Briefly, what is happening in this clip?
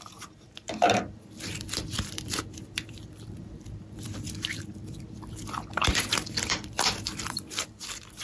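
Clear glitter slime being worked out of its plastic tub, with irregular sticky clicks and crackles.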